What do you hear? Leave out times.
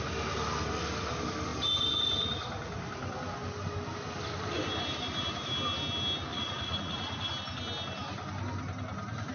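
Busy roadside ambience: background chatter of a crowd and vehicles passing, with several short high-pitched horn toots.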